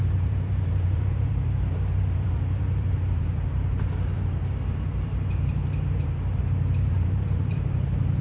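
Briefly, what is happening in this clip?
Steady low engine drone that slowly grows louder.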